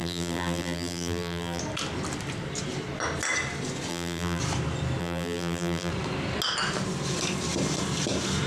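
Hand mixing damp rice flour in a metal bowl: a soft rubbing with about half a dozen sharp metallic clinks against the bowl. The flour is being worked with sprinkled water until it turns crumbly for puttu.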